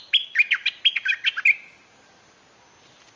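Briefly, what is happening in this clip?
Bulbul giving harsh threat calls.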